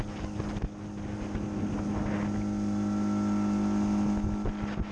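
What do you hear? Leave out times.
Outboard motor running steadily at an even pitch, driving a boat along.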